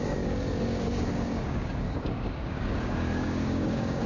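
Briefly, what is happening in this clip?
ATV engine running under load off-road.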